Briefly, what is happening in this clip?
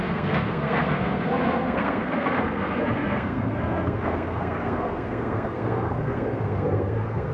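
An F/A-18F Super Hornet's jet engines and an FG-1D Corsair's radial piston engine flying past together in formation.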